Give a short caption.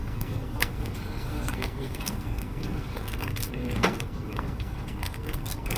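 Clay poker chips clicking against one another as a player handles her chip stacks: scattered sharp clicks at irregular intervals over a low steady room hum.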